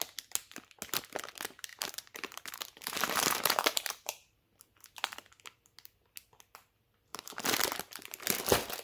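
Clear plastic produce bag of Brussels sprouts crinkling as it is squeezed and turned in the hand. It comes in irregular bursts, with two short pauses around the middle and a louder burst near the end.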